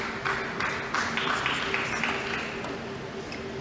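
Scattered clapping from a few spectators after a point, a quick patter of claps that fades out about halfway through.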